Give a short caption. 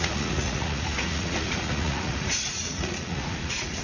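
Freight train of coal hopper wagons rolling steadily past at close range: a continuous rumble with the wheels clicking over the rail joints.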